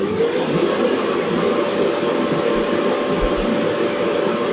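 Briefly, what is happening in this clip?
Xiaomi Robot Vacuum X10+ base station's auto-empty suction motor pulling the dust out of the docked robot into the dock's bag.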